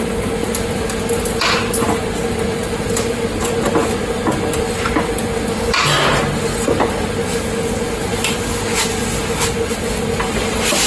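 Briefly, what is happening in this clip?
Scattered metallic clicks and knocks at uneven intervals from a hand-held sheet-metal gripping tool (tsukami) biting and levering the steel lip of a car's rear fender, bending a rolled fender lip back out. A steady hum runs underneath.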